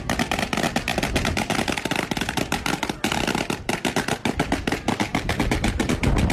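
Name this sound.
balloon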